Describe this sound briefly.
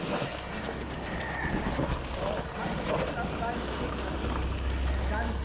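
Wind rumbling on a handlebar-mounted camera as an e-mountain bike descends a forest trail. Tyres crunch through dry fallen leaves, and the bike knocks and rattles over bumps.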